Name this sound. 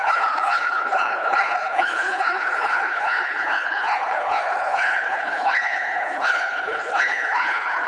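dog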